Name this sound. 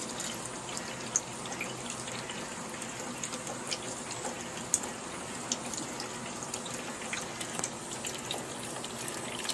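water tap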